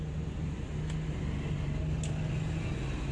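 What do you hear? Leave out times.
A steady low mechanical hum with a background hiss runs throughout, and a few sharp clicks come from handling the test leads and switch wiring.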